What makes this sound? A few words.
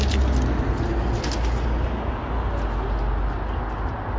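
metal jingling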